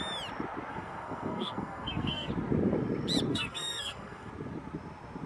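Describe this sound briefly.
A Boeing 737's jet engines on the landing roll, a rushing noise that slowly fades. Birds give short runs of sharp, repeated calls over it several times.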